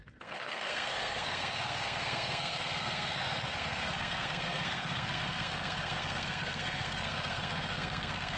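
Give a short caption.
Angle grinder cutting through a seized tie rod end.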